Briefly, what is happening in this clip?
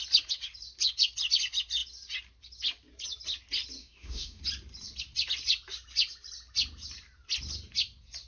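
A flock of Eurasian tree sparrows chirping continuously in quick runs of short chirps with brief pauses, with a few soft flutters of wings as birds land and take off.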